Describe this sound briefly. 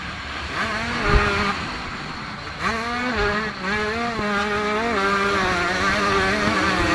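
Motocross bike engine heard from on board, revving hard and falling back again and again as the throttle is opened and closed, its pitch swinging up and down all the way through.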